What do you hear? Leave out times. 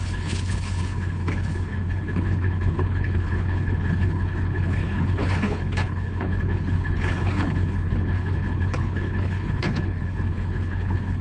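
Pickup truck engine idling with a steady low hum, with scattered knocks and scrapes from loading the buck into the truck bed.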